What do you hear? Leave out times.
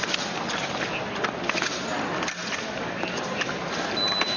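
Sabre fencing action in a large hall: quick footwork squeaking and slapping on the piste with sharp clicks of blades.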